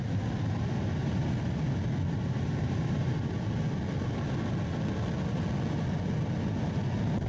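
Rocket engine firing on a horizontal test stand: a steady, deep rushing roar of exhaust noise. About seven and a half seconds in the noise falls away sharply as the engine fails in an explosion.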